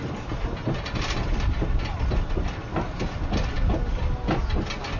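Riding aboard a DOTTO road train: a steady low running rumble with irregular rattles and knocks from the carriages as it rolls along.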